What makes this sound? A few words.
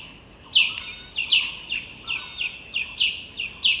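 insects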